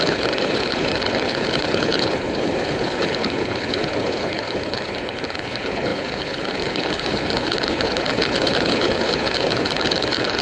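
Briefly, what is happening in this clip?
Buell 1125R's V-twin engine running at road speed under heavy wind rush over the camera microphone, a steady dense roar with no gear changes or sharp revving.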